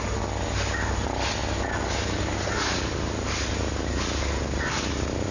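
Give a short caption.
Domestic cat purring while a kitten nurses from her.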